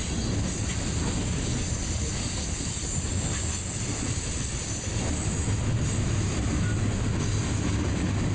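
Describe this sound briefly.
Covered hopper cars of a freight grain train rolling past: a steady low rumble of steel wheels on rail.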